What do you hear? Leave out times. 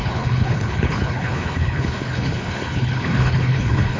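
Freight train of covered hopper cars rolling past: a steady low rumble of steel wheels on the rails.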